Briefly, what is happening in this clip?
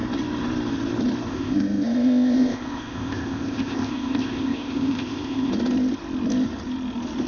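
Off-road motorcycle engine running.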